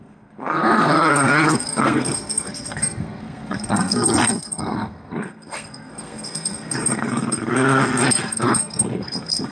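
Maltese puppy growling in play, in three long growls with shorter ones between.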